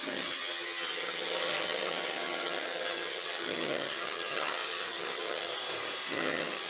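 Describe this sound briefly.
Shami electric hand mixer running steadily at high speed, its two beaters whipping egg whites in a plastic bowl into a stiff white foam.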